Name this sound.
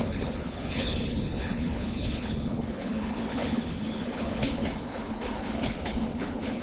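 train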